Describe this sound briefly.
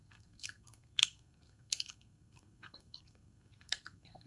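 Close-up chewing of soft Royce nama chocolate: about half a dozen sharp mouth clicks and smacks at uneven intervals.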